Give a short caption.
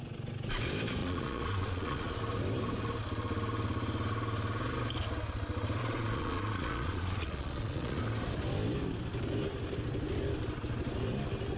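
Motorcycle engine running at low revs, mostly steady, with a few small rises and falls in revs as the bike is worked over rock.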